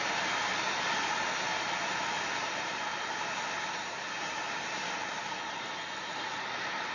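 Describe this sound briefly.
Handheld embossing heat tool running with a steady, even whir from its fan as it blows hot air onto watercolour paper, melting silver embossing powder into raised lines.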